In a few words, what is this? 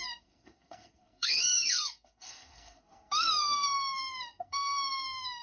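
dog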